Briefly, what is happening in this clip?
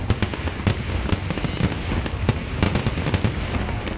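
Aerial fireworks bursting in quick succession: a dense, continuous crackle of many sharp bangs and pops, with no pause between them.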